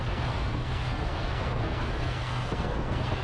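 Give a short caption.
Motorboat running under way: a steady engine hum under heavy wind on the microphone and rushing water.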